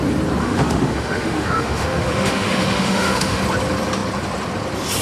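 City transit bus running with a steady engine hum, a short hiss near the end.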